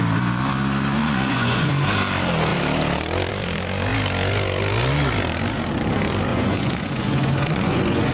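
Enduro dirt bike engines revving up and down as riders work up a steep dirt climb, the pitch rising and falling repeatedly, with a higher rising rev near the end.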